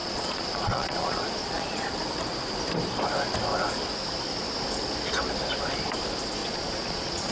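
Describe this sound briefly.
Steady high-pitched chorus of insects at dusk, with a few soft knocks and rustles.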